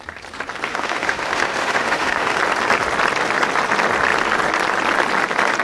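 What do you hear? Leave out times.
Audience applauding.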